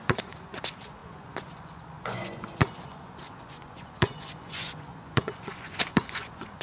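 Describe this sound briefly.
A basketball bouncing on an outdoor hard court during shooting practice: irregular sharp thuds from dribbles, passes and rebounds, spread through the whole stretch.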